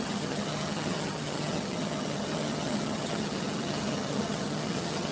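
Piston engine and propeller of a single-engine light airplane, heard from inside the cockpit: a steady drone with a constant rush of air, unchanging throughout.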